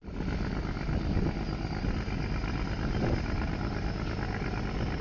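Express passenger boat's engine running steadily under power as the boat pulls away, with a continuous rushing noise over it. The sound cuts in suddenly just after the start.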